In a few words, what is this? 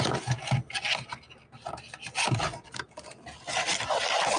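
card box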